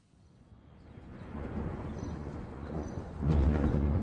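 Thunder rumbling: a low roll that swells gradually and is loudest near the end.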